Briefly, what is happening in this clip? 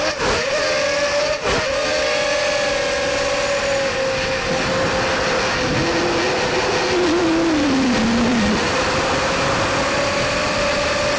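Small electric motor and propeller of an MB Epic Mini RC plane, heard through its onboard camera.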